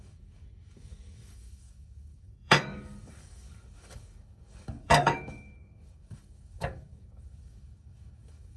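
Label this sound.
log clamp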